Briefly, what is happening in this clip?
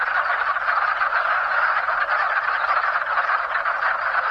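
Hundreds of male wood frogs calling together in one steady, unbroken chorus: their spring mating call.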